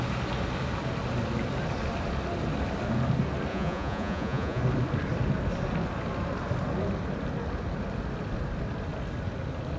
River Drava, Maribor, Slovenia - bridge fountain from the surface
same fountain recorded from the surface - recording started just a minute after the underwater one. in the background you can here the evening's euro2012 match via big screen tvs in all the bars along the river.